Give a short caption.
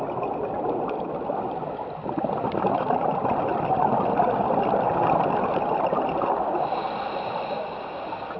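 Underwater sound picked up through a dive camera's housing: a steady rush and gurgle of water and bubbles.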